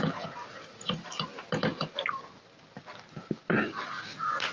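A bare hand mixing and squeezing cooked rice on a steel plate: soft, irregular squishes, with two sharp clicks near the end.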